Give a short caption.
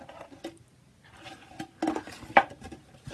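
Puppy chewing and nosing a red plastic cup about on carpet: a faint, irregular run of plastic clicks, taps and crinkles.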